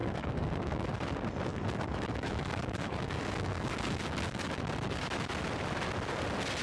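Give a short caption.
Steady wind rush on a motorcycle-mounted action camera's microphone while riding at highway speed.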